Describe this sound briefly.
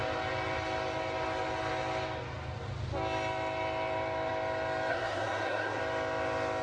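Freight locomotive air horn sounding the grade-crossing signal as the train approaches: two long blasts, one short.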